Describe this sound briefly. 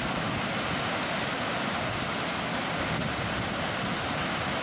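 Steady, loud rushing of churning whitewater at a river standing wave.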